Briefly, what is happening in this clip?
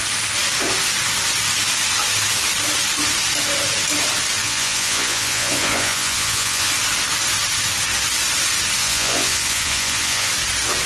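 Bottle gourd greens and stems (lau shak) sizzling in a nonstick frying pan as they are stirred and tossed with a spatula. There is a steady sizzle, with a few sharp clicks of the spatula against the pan.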